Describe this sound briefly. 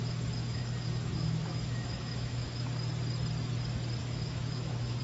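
Insects chirping in a continuous, evenly pulsing high trill, over a steady low hum.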